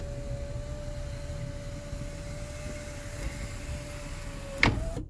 Sound effects > Vehicles
An electric car sunroof closing.